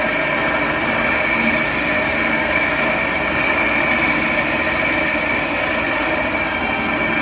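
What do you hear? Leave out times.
Cordless drill running steadily with its bit grinding a hole through the side of a glass whiskey bottle.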